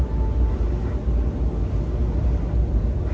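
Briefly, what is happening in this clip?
A person blowing steadily on wet acrylic pouring paint to open up cells, heard as an even, breathy rush over a low rumble.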